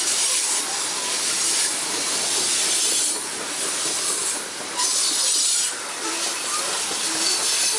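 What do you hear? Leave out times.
Freight train of open hopper cars rolling past close by.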